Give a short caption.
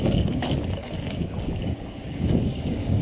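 Mountain bike ridden along a dirt trail: wind rushing over the microphone, with tyre noise and many short rattles and knocks from the bike over bumps.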